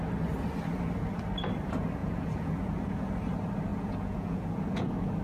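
Extending dining table being pulled open, its slide mechanism and ceramic leaf giving a few short clicks and knocks about one and a half seconds in and again about four and a half seconds in, over a steady low hum.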